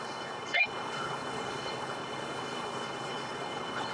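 Steady low hiss of quiet car-cabin ambience, broken once just under a second in by a short, sharp pitched blip.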